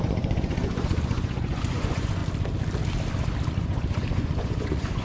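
Steady low engine rumble with rapid, even pulsing, typical of a boat motor running on the river, mixed with wind on the microphone.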